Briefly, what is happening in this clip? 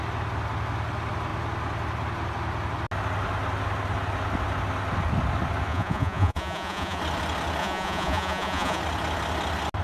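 Diesel engine of a KiHa 200 railcar idling while the train stands at the platform: a steady low drone that breaks off for an instant several times.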